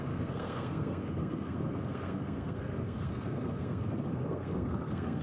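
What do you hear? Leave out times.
Motorcycle engine running steadily while riding, with wind noise on the microphone.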